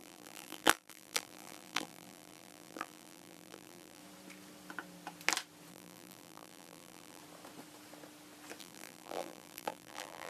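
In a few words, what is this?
handling noise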